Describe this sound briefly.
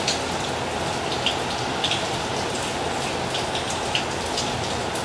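Steady rain: an even hiss with sharp drops ticking close by at irregular intervals, several at a time in places.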